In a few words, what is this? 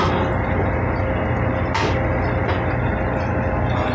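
sizzling oil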